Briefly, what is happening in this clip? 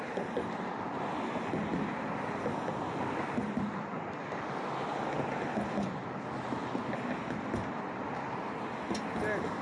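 Steady road traffic from cars passing on a street.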